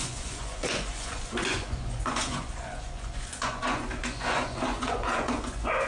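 Scattered light knocks and clicks with some rubbing, a few single sharp knocks followed by a busier run of small handling noises near the end.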